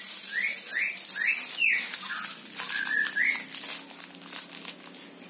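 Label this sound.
songbird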